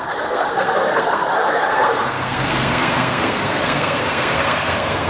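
Street noise: a steady wash of passing traffic, with crowd chatter and a little laughter in the first couple of seconds.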